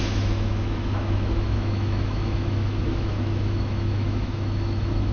A coin-operated laundry, with a lot of washing machines operating. Soporific sound !